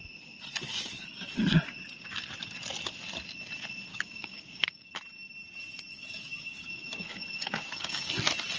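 Dry fallen leaves rustling and crackling, with scattered clicks of twigs, as someone reaches through the leaf litter to pick a mushroom. A thin, steady high-pitched whine runs underneath throughout.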